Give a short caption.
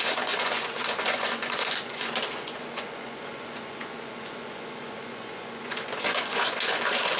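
Plastic bag of shredded cheddar crinkling in three bouts as handfuls of cheese are pulled out and sprinkled.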